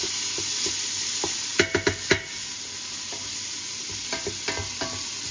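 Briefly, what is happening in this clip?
Chopped onion, celery and garlic sizzling in hot oil in a large pot, a steady frying hiss. Now and then a utensil stirring the vegetables knocks against the pot in short clusters of sharp clacks.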